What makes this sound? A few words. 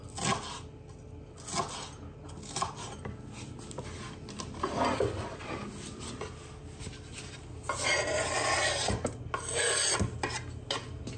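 knife chopping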